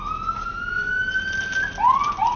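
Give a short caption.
A siren wailing.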